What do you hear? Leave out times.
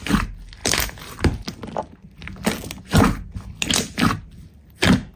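Slime being squeezed and pressed by hand, giving sharp crackles and pops.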